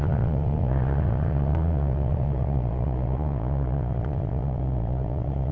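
Motorcycle engine running at road speed, heard from the rider's seat, under steady wind and road noise; the engine note drops about three seconds in.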